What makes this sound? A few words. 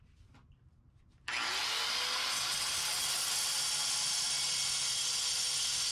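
power tool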